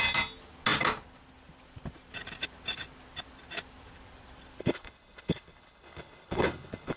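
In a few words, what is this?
welding, metal clinks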